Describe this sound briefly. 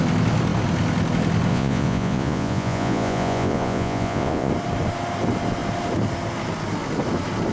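Diesel engine and drive of a Loglogic Softrak tracked harvester running steadily as it drives through tall grass.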